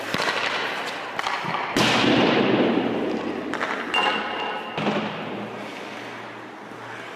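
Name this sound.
ice skates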